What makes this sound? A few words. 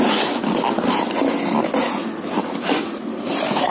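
packaging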